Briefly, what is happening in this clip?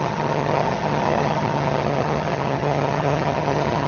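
Diesel railcar running at speed, heard from inside the passenger cabin.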